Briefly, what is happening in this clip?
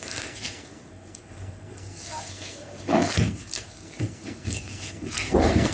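Intermittent handling noises: a few soft knocks and rubbing sounds.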